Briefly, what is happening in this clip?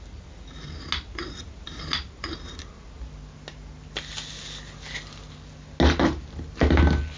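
Sole of a Stanley 75 bullnose plane rubbed back and forth on wet sandpaper to flatten it.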